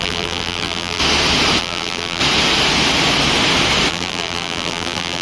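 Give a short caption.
Steady rushing of a flooded river's fast current, an even roar of water with no breaks.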